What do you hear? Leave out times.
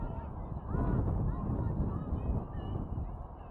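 Wind buffeting the microphone, with short honking calls now and then.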